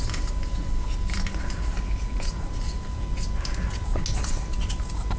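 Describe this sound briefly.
A plastic syringe being filled with wet chalk paste: scattered soft clicks and rustles of the plunger and barrel being handled, over a faint steady high whine.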